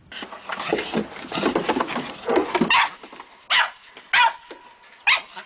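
Pug barking: a rapid run of overlapping barks and yips, then single short, sharp barks about once a second.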